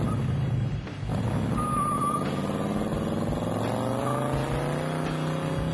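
Truck engine running, its pitch climbing as it revs for a couple of seconds before it levels off.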